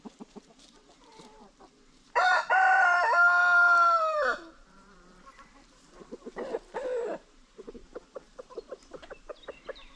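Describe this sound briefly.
Free-range chickens.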